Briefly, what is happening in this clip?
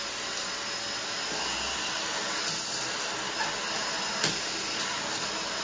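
Dyson DC21 canister vacuum running steadily with its floor head: a rushing-air hiss with a steady whine.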